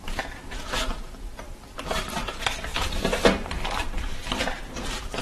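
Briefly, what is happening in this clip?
Hands handling and pressing cardstock onto a glued card.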